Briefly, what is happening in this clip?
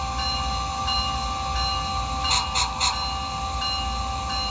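Sound-equipped model Amtrak ACS-64 electric locomotive running.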